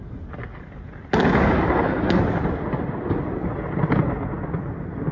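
Thunderclap: a sudden loud crack about a second in, then a long rolling rumble with a few sharper crackles, slowly dying down.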